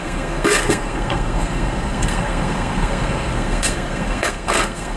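Kitchen jars and a spoon being handled: a sharp knock about a second in and a few more clicks and knocks near the end, over a steady low hum.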